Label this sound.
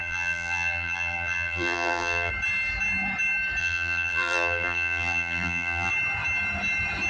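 train horn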